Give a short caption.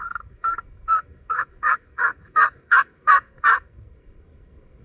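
Turkeys calling.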